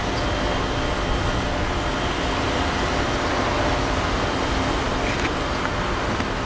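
Steady, even hum of a stopped GE ET44C4 diesel locomotive idling, under heavy low rumbling wind buffeting on the microphone.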